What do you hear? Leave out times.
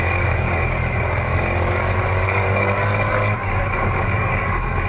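Dirt-track Spec Modified race car's engine running continuously at speed, heard from a camera mounted in the open cockpit.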